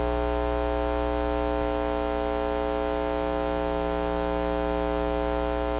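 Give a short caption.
Steady electrical mains hum: a low hum with a buzz of higher tones above it, unchanging, with nothing else heard.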